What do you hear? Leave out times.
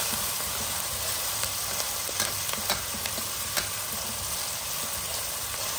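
Curry paste and curry leaves frying in oil in a wok, a steady sizzle.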